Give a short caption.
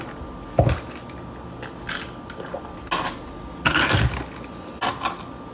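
Water poured into a glass jar.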